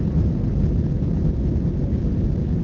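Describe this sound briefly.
Airbus A320-214's CFM56 jet engines at takeoff power, heard from inside the cabin during the takeoff roll as a loud, steady low rumble.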